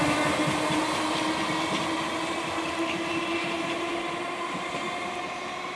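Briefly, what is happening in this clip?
Merseyrail PEP electric multiple unit accelerating away: its traction motor whine rises slowly in pitch over the running noise, and the whole sound fades steadily as the train recedes.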